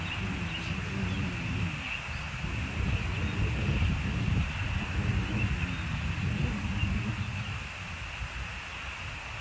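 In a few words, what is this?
engine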